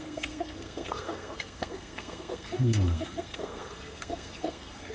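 Chopsticks stirring leafy greens in broth in a metal pot: scattered light clicks of wood on metal and small liquid swishes. About three seconds in, a short low call falls in pitch.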